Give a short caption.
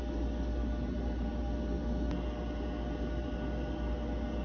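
UV book sterilizer cabinet running with a steady hum of its fan and lamps.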